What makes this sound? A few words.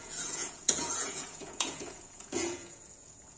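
ladle stirring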